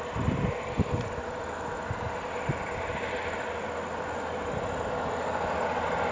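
Diesel engine of an approaching loaded logging truck, a steady rumble growing gradually louder as it nears. Low gusts of wind buffet the microphone.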